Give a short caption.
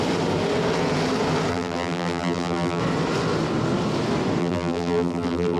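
Several wingless 360 sprint cars' V8 engines at racing speed, their pitch rising and falling as they lap.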